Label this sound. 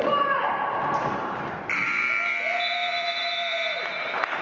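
scoreboard horn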